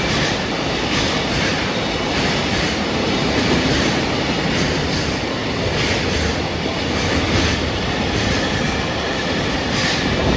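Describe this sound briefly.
Long container freight train running through a station at speed, close by: a steady rumble of wagons with a repeated clickety-clack of wheels over the rails.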